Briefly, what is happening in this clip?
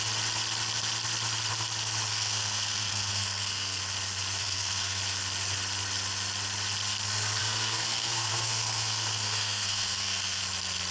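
Motorcycle engine heard from an onboard camera with heavy wind rush over the microphone.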